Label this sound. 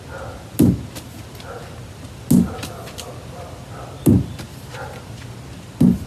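lacrosse ball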